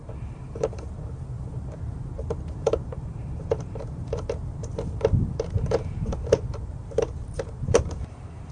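Phillips screwdriver turning a screw out of a plastic air box cover: faint, irregular clicks and ticks, about two a second.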